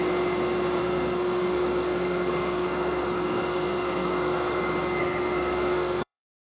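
Truck-mounted carpet-cleaning machine running with its vacuum pulling through the hose to a Rotovac rotary extraction head working the carpet: a steady drone with a constant hum. It cuts off abruptly about six seconds in.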